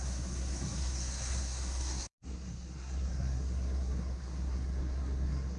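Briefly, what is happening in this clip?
Shelled corn pouring out of a gravity wagon's gate through a steel dump-pit grate, a steady rushing noise over a constant low machinery drone.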